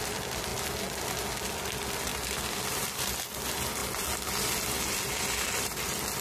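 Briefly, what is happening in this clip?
Small whole fish sizzling steadily on aluminium foil in a pan as they grill.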